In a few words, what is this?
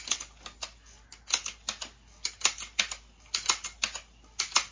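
air rifle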